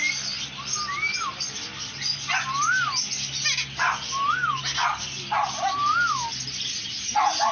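Many caged birds chirping and chattering, with short harsh squawks and a clear whistle that rises and falls, repeated about every second and a half.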